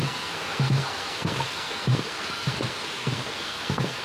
Ulflingen, Luxemburg - Nature path Cornelys Millen, wooden pathway
Auf den Naturpadweg Cornelys Mllen auf einem geschwungenen Weg mit Holzbohlen der hier über und durch ein Feuchtbiotop führt das von zwei Gattern begrenzt ist. Der Klang der Schritte auf den Holzbohlen.
On the nature path way Cornelys Millen on a curved path with wooden planks that leads over and through a wetland biotope. The sound of the steps on the planks.